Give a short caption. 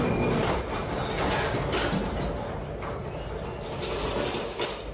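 Steel rod blanks clinking and clattering against each other as they are handled in bundles, a series of sharp irregular metallic knocks.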